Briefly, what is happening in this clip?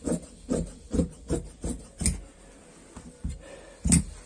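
Large tailor's shears snipping through fabric on a cutting table.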